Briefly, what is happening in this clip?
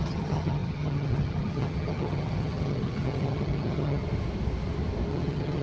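Cabin noise of an E2 series Shinkansen train rolling slowly into its terminal platform: a steady low rumble from the running gear.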